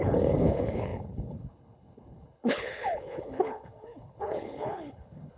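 A husky whining and yowling in gliding, wavering pitches, in two short bouts about two and a half and four and a half seconds in: excited calls from a dog that wants to play. A rush of rustling noise comes first, in the opening second and a half.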